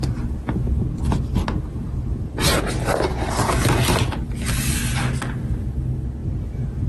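Apple Watch paperboard packaging handled: faint light clicks, then paper rustling and sliding about two seconds in and again around four seconds in, as the band tray is moved.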